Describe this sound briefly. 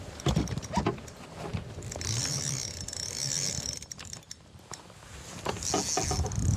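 Spinning reel being cranked to retrieve line, its gears whirring, with scattered clicks and knocks from handling the rod and reel.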